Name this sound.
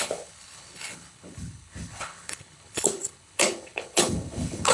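slime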